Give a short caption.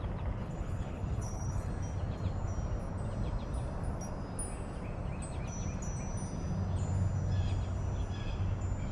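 Steady low outdoor rumble.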